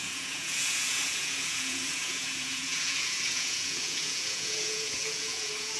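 Masala-coated neiparai fish steaks sizzling in hot oil in a flat pan: a steady hiss that swells about a second in, as another piece is laid into the oil.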